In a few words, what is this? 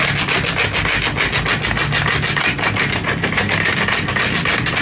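pepper mill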